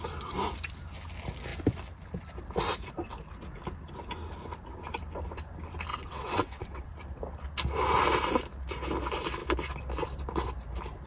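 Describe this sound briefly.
A man biting into and chewing a sloppy, saucy burger.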